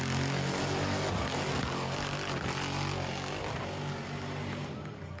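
Engine of a stripped-down off-road SUV running at high revs under hard throttle, with a sharp knock about one and a half seconds in, then fading as the truck pulls away.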